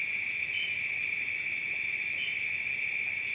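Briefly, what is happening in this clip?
Night insect chorus: a steady, high, unbroken trill.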